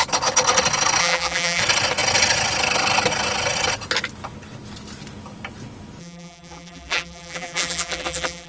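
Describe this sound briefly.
A mesh-bladed saw rasp shaping a wooden axe handle clamped in a vise: runs of quick scraping strokes.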